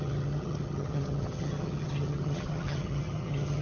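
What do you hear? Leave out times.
Mizuma Railway 1000 series electric train standing still, its onboard equipment giving a steady low hum with a few light clicks.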